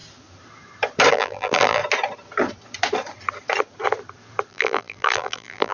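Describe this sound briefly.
Handling noise of over-ear headphones being fitted on the head close to the phone's microphone.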